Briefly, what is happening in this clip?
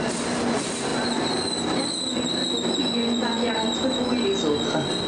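GO Transit bi-level passenger coaches rolling past at a platform as the train pulls in to stop, with a high, steady squeal over the rolling noise of the wheels.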